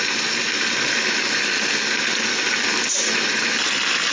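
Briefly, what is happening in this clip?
Kitchen clatter: dishes and metal utensils knocking and clinking.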